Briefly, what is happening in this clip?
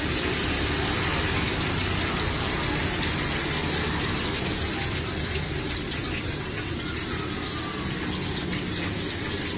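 Battered tempeh (mendoan) frying in a large wok of hot oil: a steady sizzle.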